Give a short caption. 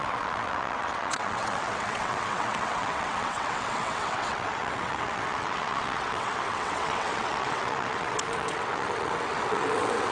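Steady hum of distant city road traffic.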